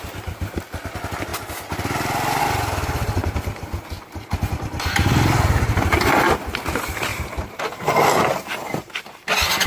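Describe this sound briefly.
Small Honda Blade underbone motorcycle's single-cylinder engine running and revving in bursts under load as it is ridden and pushed up over rocks.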